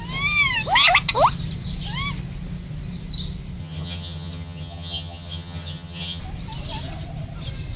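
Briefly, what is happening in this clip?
Alexandrine parakeet calling.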